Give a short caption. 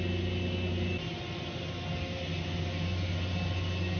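Woodworking power tools running: a handheld electric sander working a cherry plywood cabinet side, over a steady motor hum from shop machinery. The machine sound changes abruptly several times.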